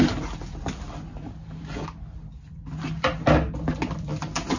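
A cardboard box and its packaging being handled and pulled open: scattered rustles, scrapes and knocks, the loudest knock about three and a half seconds in.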